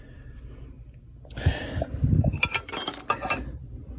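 A short rustle of handling, then several light, sharp metallic clinks with a brief ring, as hand tools or the freed seal knock against the engine cover.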